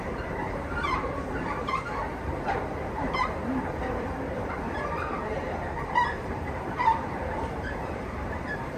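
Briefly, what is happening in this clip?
Kone inclined travelator running while being ridden.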